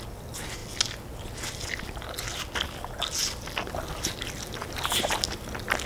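A man chewing food with his mouth open: irregular wet clicks and crunches of open-mouthed chewing.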